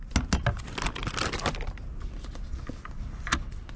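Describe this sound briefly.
Water poured from a plastic jug into a metal pan, a steady splashing hiss, among several sharp knocks and clinks of camp gear being handled.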